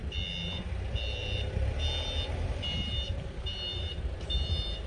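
A vehicle's reversing alarm beeping in a steady series, about one half-second beep a second, over a low rumble.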